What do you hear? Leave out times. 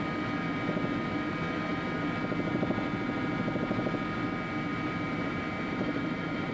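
Helicopter cabin noise in level flight: steady engine and rotor noise with several steady high whining tones.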